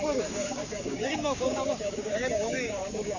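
Several men's voices talking over one another, with a steady high hiss underneath.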